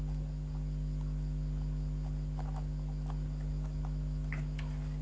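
Steady electrical mains hum, with a few faint clicks and rustles of hands handling the fabric cone and its braided trim.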